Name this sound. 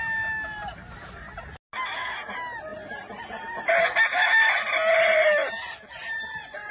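rooster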